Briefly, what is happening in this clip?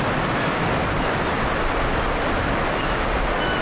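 Baltic Sea waves washing steadily onto the beach, a continuous even surf noise.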